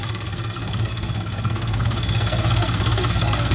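Diesel engine running at low speed, a steady low hum that grows gradually louder.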